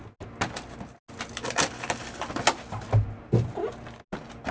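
Hands handling and sliding sealed cardboard trading-card boxes on a table: a string of sharp taps, knocks and scrapes, the loudest about one and a half and two and a half seconds in.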